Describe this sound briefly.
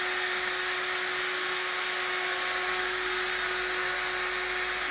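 Proxxon rotary spindle on a home-built gantry CNC router running at high speed and milling through a thin wooden board, a steady high-pitched whine with cutting hiss that holds throughout.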